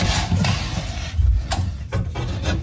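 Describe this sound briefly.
Hand tools and parts being worked under a car while its fuel tank is lowered.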